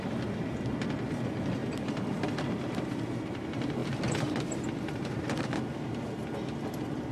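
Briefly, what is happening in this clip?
In-cab sound of a 1989 Ford F-350 brush truck driving slowly through snow: a steady engine and drivetrain drone.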